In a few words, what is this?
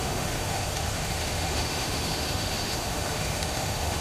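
outdoor ambience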